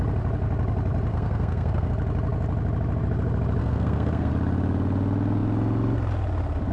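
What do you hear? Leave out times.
Harley-Davidson motorcycle engine running as the bike is ridden.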